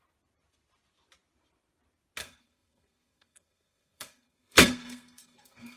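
A latex balloon bursting with a sharp, loud pop, the loudest sound, about three-quarters of the way through, as it is pushed against the packing tape that holds it. It is followed by balloons squeaking and rubbing. A single sharp click comes earlier, about two and a half seconds in.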